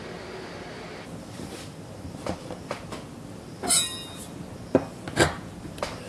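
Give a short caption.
Fingers handling a dried vanilla bean on a wooden cutting board, rubbing and pressing it flat. Soft rubbing with scattered small taps and a short scrape.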